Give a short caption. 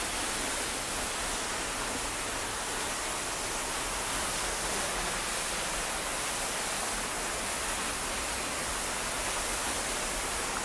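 Tunnel Falls, a tall waterfall, pouring into its pool: a steady rush of falling water that grows slowly louder.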